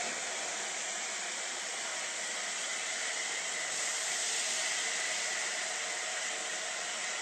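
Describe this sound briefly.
Steam hissing steadily from LMS Princess Royal class Pacific No. 6201 Princess Elizabeth.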